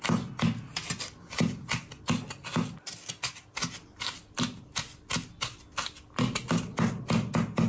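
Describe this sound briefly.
Chinese cleaver mincing garlic on a wooden cutting board.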